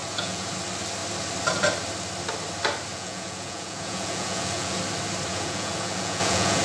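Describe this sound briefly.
Mixed vegetables sautéing in hot oil in a pan, sizzling steadily.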